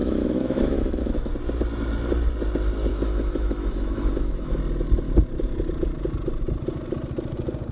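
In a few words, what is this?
dirt bike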